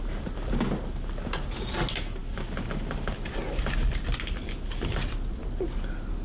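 Light, irregular clicks, snaps and rustles of hands working at the stems and leaves of a potted flowering plant, with a louder knock about half a second in.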